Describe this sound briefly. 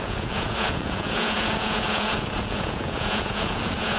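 Yuneec Typhoon H hexacopter in flight: a steady propeller and motor hum with a rush of wind over the on-board microphone.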